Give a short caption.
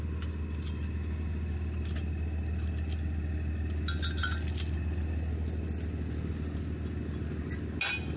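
Diesel engine idling steadily, with metal clinks of chain and rigging hardware being handled.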